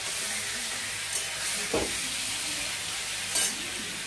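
Chicken pieces sizzling steadily as they fry in oil in a steel kadai. A metal spatula scrapes and knocks against the pan a few times.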